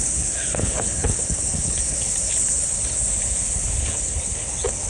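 Wet mud squelching and splashing in irregular splats as a person shifts their legs and presses a hand into a muddy puddle, the loudest about half a second in. A steady high-pitched insect drone runs underneath.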